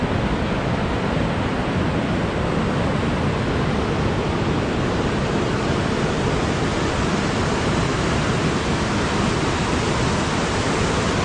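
Waterfall: a steady, loud rush of falling water with no break or change.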